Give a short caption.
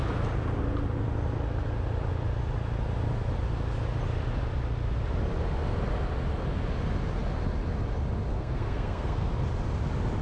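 Motorbike engine running at a steady cruise, with road and wind noise.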